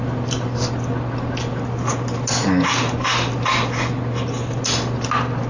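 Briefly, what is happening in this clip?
Close-up mouth sounds of eating snow crab meat.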